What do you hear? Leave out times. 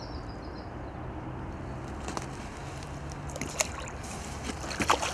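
A common carp released back into lake water at the bank.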